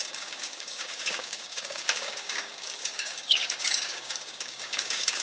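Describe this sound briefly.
Budgerigars chirping in short scattered calls, with wings flapping close by.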